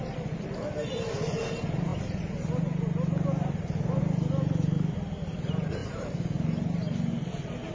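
A vehicle engine running steadily, loudest about halfway through, under indistinct voices of a group of men.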